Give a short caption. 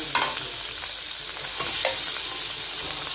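Garlic butter sizzling and frying in a hot stainless steel pan, with a metal spoon clicking and scraping against the pan as it is spread.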